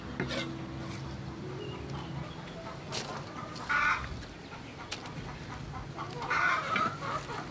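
Hens clucking in short raspy bursts, twice, with a single sharp knock about half a second in.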